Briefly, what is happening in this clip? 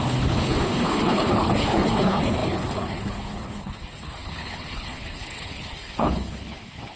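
A loaded BharatBenz dump truck's diesel engine running.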